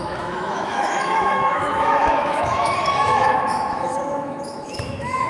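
A basketball being dribbled on a hardwood gym court during play, with players' voices calling in the background, echoing in a large hall.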